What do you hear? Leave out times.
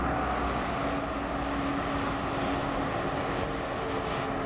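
Boeing 787-8 Dreamliner's Rolls-Royce Trent 1000 turbofans during landing and rollout.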